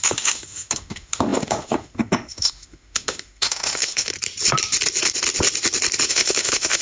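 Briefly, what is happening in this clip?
Hand-twisted spice grinders crunching in rapid clicks.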